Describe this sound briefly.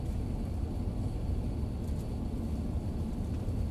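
Steady low rumble of a jet airliner's cabin noise on its landing approach, with a faint steady high whine.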